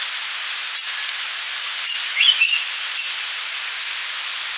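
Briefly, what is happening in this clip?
Sooty babbler (Stachyris herberti) giving short, high-pitched call notes at irregular intervals, a dozen or so in all.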